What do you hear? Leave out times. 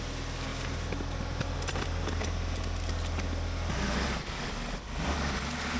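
Ford 555 backhoe's engine running steadily while the backhoe arm pushes brush onto a pile, with scattered cracks and snaps of branches.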